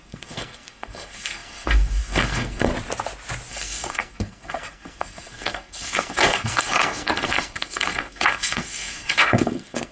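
Paper rustling and handling as a stapled exam booklet is opened, its pages turned and pressed flat on a wooden desk, with scattered soft taps and a dull thump about one and a half seconds in.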